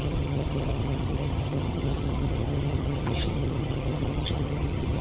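Steady low rumbling background noise at an outdoor ground, with two brief high hisses about three and four seconds in.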